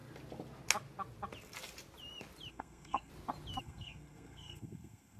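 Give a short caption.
Chickens clucking and calling.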